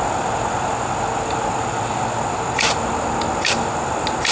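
Three short, sharp scrapes of a knife blade worked at a small wood-burning camp stove, under a steady high insect drone.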